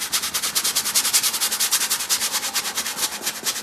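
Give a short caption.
Bristle paintbrush scrubbing paint onto a stretched canvas in rapid back-and-forth strokes, in long spells with short pauses between.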